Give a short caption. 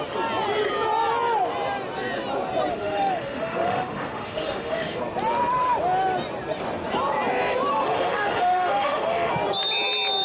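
Spectators chatting and calling out over one another in the stands of a football game.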